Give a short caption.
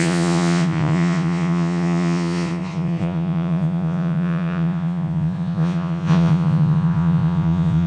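Peugeot 206 RC rally car's 2.0-litre four-cylinder engine revving hard on gravel. Its pitch climbs and drops repeatedly as it goes through the gears and lifts off, and the sound jumps abruptly a few times between passes.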